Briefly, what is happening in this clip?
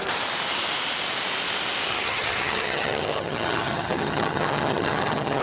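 Cars running flat out side by side: a loud, steady rush of wind noise over the engine sound, picked up from a car moving at speed alongside.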